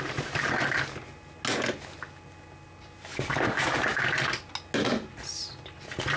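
Rummaging through a cosmetics bag: makeup items rustling and clattering against each other in three bursts, with a couple of sharp clicks between them.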